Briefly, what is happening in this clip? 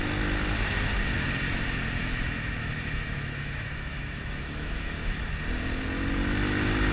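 Dirt bike engine running hard, heard from the rider's position.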